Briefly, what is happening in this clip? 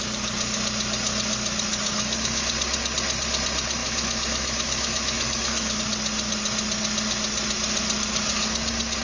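3.0L MerCruiser four-cylinder marine engine running with a persistent ticking noise that its owner cannot explain.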